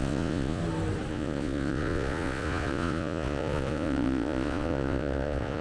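City street traffic: a motor vehicle's engine accelerating, its pitch rising over a couple of seconds to a loudest point about four seconds in, then dropping.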